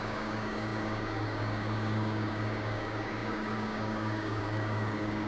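Bass boat's motor running with a steady, even hum under a hiss.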